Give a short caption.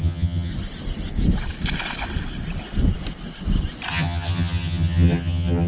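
Wind buffeting the microphone, a gusting rumble.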